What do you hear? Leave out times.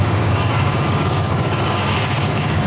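Several diesel-electric freight locomotives, EMD SD40-2s with a GE AC4400CW, working hard under load on a climbing grade as they pass.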